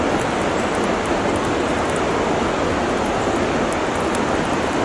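Steady rush of a large waterfall: an even, unbroken noise of falling water.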